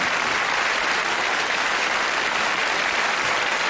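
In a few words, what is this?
applause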